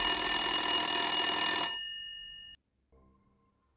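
Old rotary desk telephone bell ringing once for about two seconds for an incoming call, its tones fading away shortly after the ring stops.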